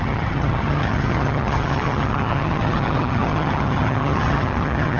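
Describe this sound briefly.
Steady road-traffic rumble.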